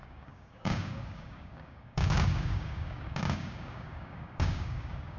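Aerial firework shells bursting: four sharp bangs a little over a second apart, each trailing off in a rumbling echo, the loudest about two seconds in.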